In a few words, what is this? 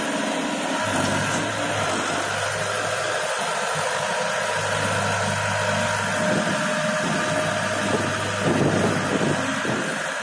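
diesel engine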